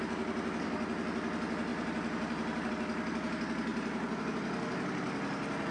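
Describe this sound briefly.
Suzuki Boulevard M50's 805 cc V-twin, fitted with aftermarket Cobra exhaust pipes, started on the electric starter.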